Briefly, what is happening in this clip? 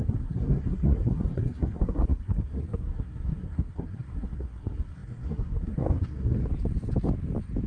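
Wind buffeting the phone's microphone: a gusty, uneven rumble.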